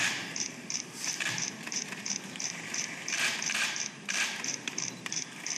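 A run of high, evenly spaced ticks, about three a second, with a few short rustles and sharp clicks: press cameras firing during a photo moment.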